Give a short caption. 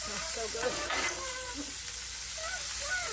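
Ground-beef sloppy joe mixture, with Coca-Cola just poured in, sizzling and steaming on a hot flat-top griddle while two metal spatulas toss and scrape it, with sharp clacks of the spatulas on the griddle several times.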